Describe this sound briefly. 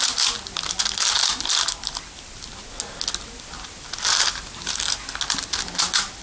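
A 5x5x5 Rubik's cube being turned by hand: the plastic layers click and clack sharply in quick runs of several turns, with short pauses between.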